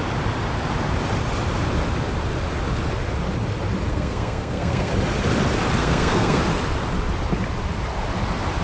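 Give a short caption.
Heavy ocean surf breaking on a beach.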